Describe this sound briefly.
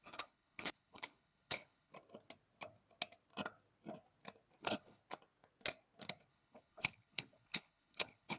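Sharp mechanical clicking. It is rapid and dense.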